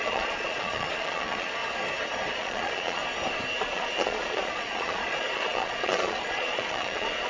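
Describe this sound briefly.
Electric hand mixer running steadily, its beaters whipping mashed potatoes with cream in a metal pot: a steady motor whine.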